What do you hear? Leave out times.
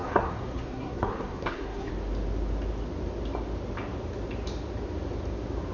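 A spatula stirring thick peanut sauce in a glass bowl.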